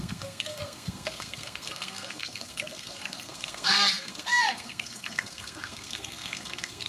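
Chicken wings being pressed and turned by hand in a pot of dry breadcrumbs, with a soft crackly rustle. Just before the middle, two loud honking calls come about half a second apart.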